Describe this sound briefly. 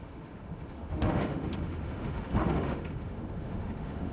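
Wind rushing over the microphone and tyre rumble from an Evo K velomobile rolling along an asphalt cycle path. The noise is steady.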